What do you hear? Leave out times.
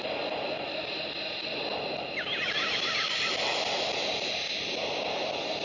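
Steady outdoor background noise, like distant traffic or a plane passing far off, with a few clusters of short high chirps.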